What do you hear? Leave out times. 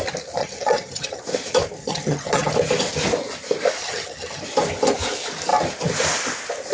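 Alabai (Central Asian Shepherd) dogs eating from bowls: an irregular run of chewing, smacking and slurping sounds.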